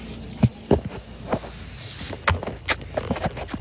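A child going down a plastic playground slide and stepping off onto wood chips: scattered knocks and thumps, the loudest about a second in.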